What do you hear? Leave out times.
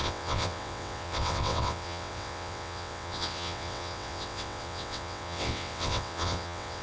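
Computer keyboard keys and mouse clicks, in short groups.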